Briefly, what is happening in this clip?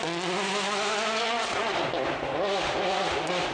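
Citroën DS3 WRC rally car's turbocharged four-cylinder engine at full attack on a gravel stage, approaching, sliding past and pulling away. The revs climb and drop again and again with gear changes and throttle lifts.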